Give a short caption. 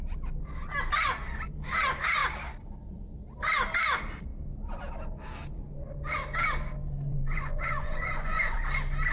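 A flock of wild parrots squawking.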